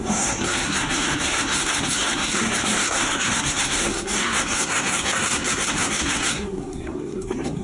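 Small bristle brush scrubbing saddle soap lather into a leather boot in quick back-and-forth strokes, stopping about six and a half seconds in.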